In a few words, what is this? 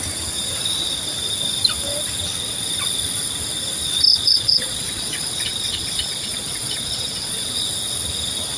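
animal squeak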